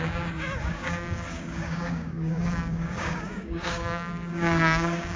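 Goosky S2 RC helicopter flying, its electric motor and rotors buzzing with a pitch that wavers up and down as it manoeuvres and passes. It is loudest about five seconds in.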